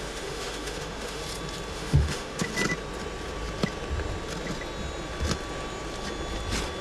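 Hand pick digging into gravelly soil on rock: irregular knocks and scrapes, with a dull thump about two seconds in. A faint steady tone and a few brief high beeps sound underneath.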